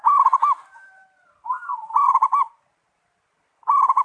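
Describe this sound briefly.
Zebra dove (perkutut) cooing.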